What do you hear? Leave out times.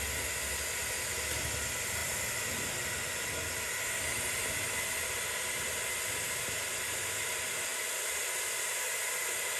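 A steady hiss with a faint, steady high tone, broken by a few soft low thumps.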